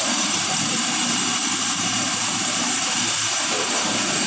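A steady rushing noise with no speech, even in level throughout.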